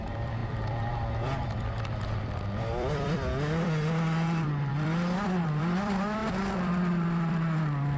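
GasGas MC65 65cc two-stroke motocross engine running hard under racing throttle. Its pitch dips at the start, climbs about two and a half seconds in, then wavers up and down with the throttle and eases near the end. Wind rushes over the helmet-mounted microphone.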